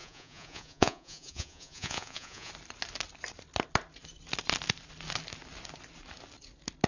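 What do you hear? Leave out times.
Fresh blocks of dyed gym chalk being squeezed and crumbled by hand: dry crunching and crackling, with frequent sharp snaps as pieces break off.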